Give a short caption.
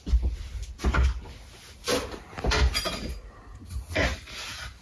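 A handful of knocks and bumps, like doors or drawers being handled in a small room.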